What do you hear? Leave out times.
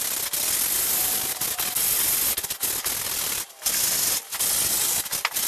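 Sandpaper on a hand sanding block rubbing over a blue craft-foam hat block.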